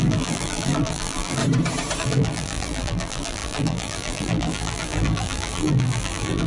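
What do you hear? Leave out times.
DTF printer and its powder-shaker unit running mid-print: a fast, even mechanical rattle of the shaking mechanism and feed.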